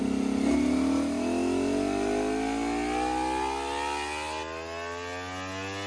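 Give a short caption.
Ducati Panigale V4R's 999cc 90-degree V4, breathing through a full titanium Akrapovic racing exhaust, running on a chassis dyno.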